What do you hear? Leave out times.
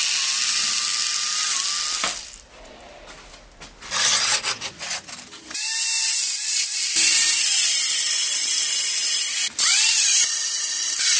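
Metalworking power tools on steel, in several short segments. Bursts of sharp clicking and crackling alternate with long stretches of a hissing tool whine whose pitch wavers as it loads.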